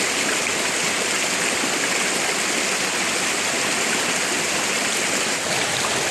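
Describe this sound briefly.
Water of a shallow rocky forest stream rushing and babbling over stones in a steady wash.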